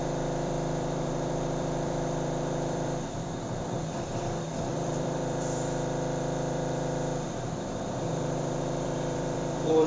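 Steady electric hum, a stack of even tones, that wavers briefly twice.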